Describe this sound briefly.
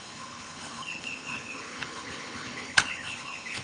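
Small metal tool accessories clicking and knocking as they are worked into and out of a nylon sheath's pockets, with scattered sharp clicks.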